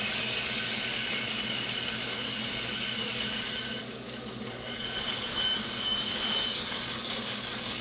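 Bandsaw running with its blade cutting through a wooden block: a steady whir with a faint high whine. The sound dips briefly about halfway through, then comes back up as the block is worked back out of the cut with the saw still running.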